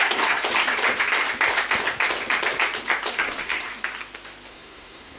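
Small audience applauding, a dense patter of hand claps that thins out and fades away about four and a half seconds in.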